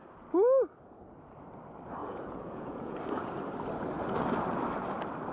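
Surf washing and splashing, building up from about two seconds in, with wind on the microphone. Near the start, a short loud cry that rises and then falls in pitch.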